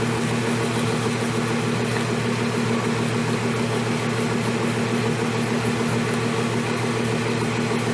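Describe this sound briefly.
Steady low hum with hiss throughout, like a small appliance or fan running.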